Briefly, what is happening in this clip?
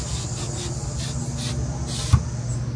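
Sections of a sectional stand-up paddle shaft being handled and fitted together: light scraping and ticking.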